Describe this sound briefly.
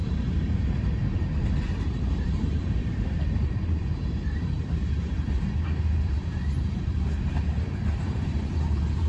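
Mixed freight train's covered hopper and tank cars rolling past close by: a steady, loud rumble of steel wheels on rail.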